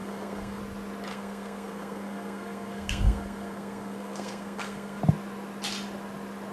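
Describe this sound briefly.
Steady machine hum of phone-repair workshop equipment, with scattered light clicks and low knocks from a phone screen and a metal alignment mold being handled.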